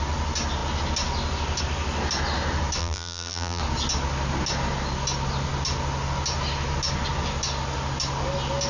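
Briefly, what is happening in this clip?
A clock ticking faintly and steadily, with the ticks evenly spaced, and a few short soft rustles in between.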